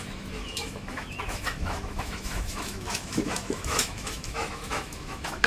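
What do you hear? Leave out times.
A black Labrador moving about on a wet concrete floor: irregular short splashing and scuffling noises.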